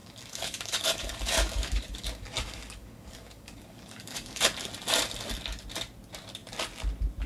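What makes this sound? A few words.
foil wrapper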